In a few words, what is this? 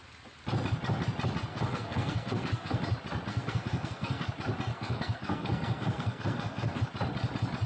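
boat engine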